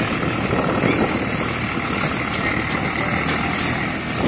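Tractor diesel engines running steadily under load as one tractor tows another tractor and its loaded trolley out of deep mud.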